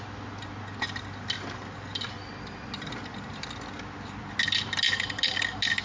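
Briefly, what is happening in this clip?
Handheld metal rattle clinking a few times.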